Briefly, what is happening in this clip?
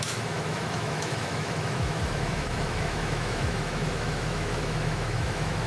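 Green banana kofta balls frying in oil in a pan: a steady sizzling hiss over a low hum.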